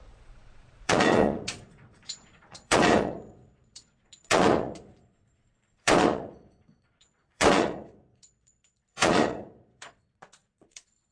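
Smith & Wesson E-series 1911 pistol fired six times at an even pace, about a shot every second and a half, each shot ringing in a small concrete range, followed by a few faint clicks. After the last round the slide fails to lock back on the empty factory magazine.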